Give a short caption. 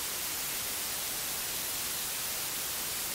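Loud, steady static hiss like white noise, brightest in the high treble, with no change in pitch or level.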